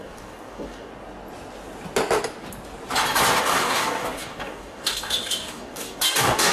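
Metal bar tools and a glass bottle knocking and clinking on a bar counter: a few sharp knocks, a longer clatter about two and a half seconds in, then more clinks near the end.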